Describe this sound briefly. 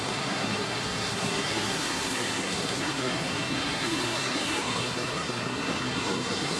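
Convoy of farm tractors and a backhoe loader driving past at road speed, diesel engines running steadily with tyre noise.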